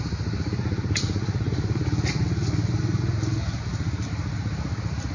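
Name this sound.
engine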